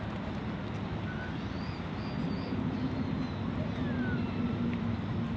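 Steady outdoor city and traffic noise with a low engine hum that swells about two seconds in and eases near the end.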